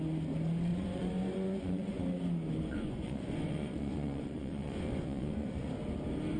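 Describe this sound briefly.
Opel Astra F GSi 16V's four-cylinder 16-valve engine, heard from inside the cabin, driven hard.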